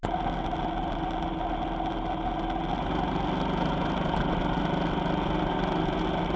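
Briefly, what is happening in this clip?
A vehicle engine running steadily.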